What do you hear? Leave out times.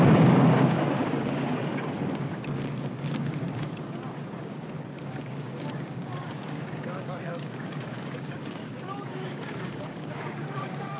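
Two loud blasts close together.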